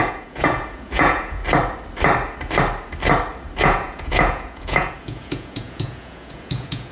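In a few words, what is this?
knife chopping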